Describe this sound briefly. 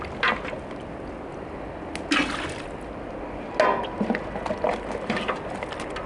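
Enamel mug scooping fried lamb pieces out of a large aluminium pot and tipping them into an enamel bucket: scattered knocks and scrapes of the mug against the pot and bucket rims.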